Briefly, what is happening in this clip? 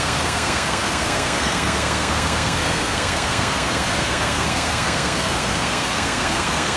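Heavy rain pouring down steadily in a dense, even hiss, with a low rumble coming and going underneath.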